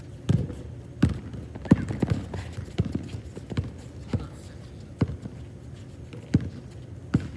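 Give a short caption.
Basketball bouncing on an outdoor hard court as it is dribbled.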